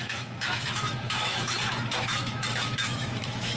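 Metal hibachi spatulas clinking and scraping on a steel teppanyaki griddle, a run of sharp clanks over a steady low hum.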